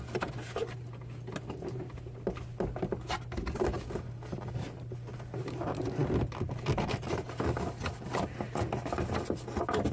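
Irregular clicks, taps and scrapes of hard plastic being handled: fingers and a plastic pry tool working at the black bumper trim and its push clips while prying the piece free.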